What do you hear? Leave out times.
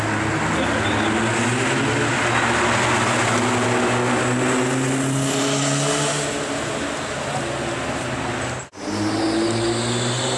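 Nissan GT-R's twin-turbo V6, breathing through an aftermarket exhaust, accelerating hard and loud, its note rising in long pulls.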